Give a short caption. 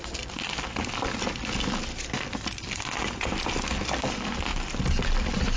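Gym chalk blocks and their packaging being handled: irregular crinkling and crunching, broken by many sharp crackles.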